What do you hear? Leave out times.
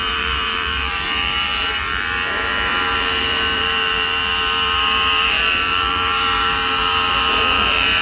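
Electric hair clippers buzzing steadily as they shave a head down close to the scalp, the tone wavering a little as the blade is moved over the head.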